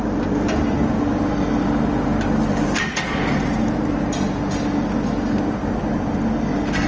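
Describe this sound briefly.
A die-casting machine running with a steady hum.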